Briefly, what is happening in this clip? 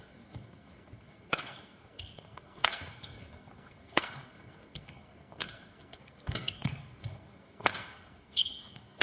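Badminton rally.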